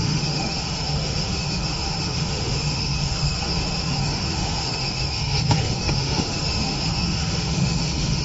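Steady, high-pitched chorus of insects, unbroken throughout, over a low rumble.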